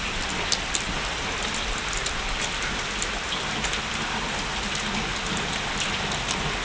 berlin, sanderstraße: vor eckkneipe - the city, the country & me: in front of a pub
under the porch of the pub
the city, the country & me: june 5, 2012
99 facets of rain
Berlin, Germany, 5 June 2012, 03:13